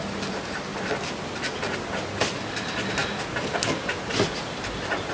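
A pen writing on paper: faint, irregular scratches and light taps of short strokes as block letters are printed.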